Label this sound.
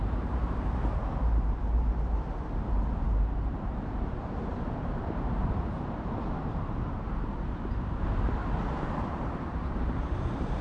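traffic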